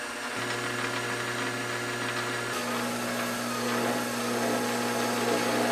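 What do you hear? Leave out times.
Benchtop lathe running as it turns a metal workpiece: a steady motor hum with a hiss over it.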